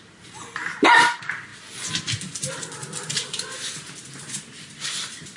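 A pug barks once, loud and short, about half a second in, followed by softer, faint sounds.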